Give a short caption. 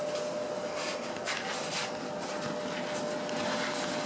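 Hampton Bay ceiling fan from 1997, built like the SMC DC-42, running with a steady motor hum and a constant whine.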